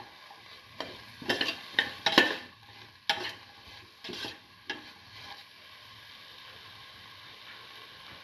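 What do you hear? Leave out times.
Carrot pieces frying and sizzling in a pan while being stirred, with frequent scrapes and taps of the utensil against the pan.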